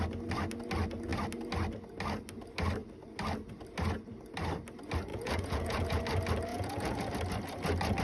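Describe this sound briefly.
Computerized embroidery machine stitching a design into felt: the needle runs rapidly while the motor whine rises and falls in pitch as it speeds up and slows.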